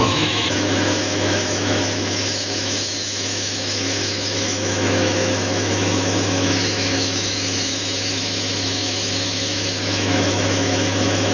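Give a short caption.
Belt grinder running with a steel axe drift of H13-type tool steel pressed against the abrasive belt, a steady grinding hiss.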